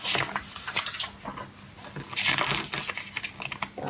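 Pages of a glossy paper booklet being flipped and handled, a few short papery rustles in a row.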